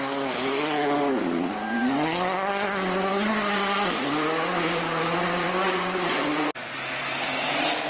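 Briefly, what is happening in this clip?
Rally cars passing one after another at speed on a gravel stage.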